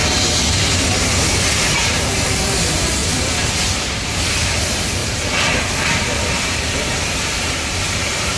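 Thermic (oxygen) lance hissing steadily as it burns into the steel wall of a safe, with brief louder flares about one and a half seconds in and again near the middle.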